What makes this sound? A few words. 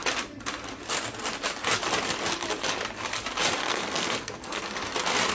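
paper bag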